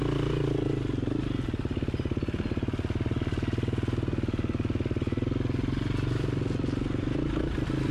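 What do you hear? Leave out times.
Dirt bike engine running steadily.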